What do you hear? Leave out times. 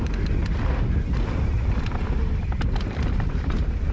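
Wind buffeting the microphone of a camera worn by a rider on a mountain bike descending a dirt singletrack, with the tyres rolling on dirt and the bike rattling over bumps in scattered sharp clicks and clatters.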